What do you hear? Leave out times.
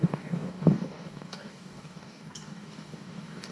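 Water sloshing and running in an apple bin-dumping tank as a wooden bin of apples is lowered into it and the fruit floats free, with a few light knocks.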